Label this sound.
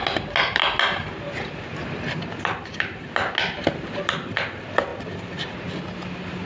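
beads, pop-it toy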